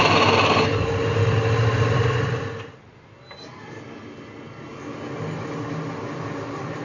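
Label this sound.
lathe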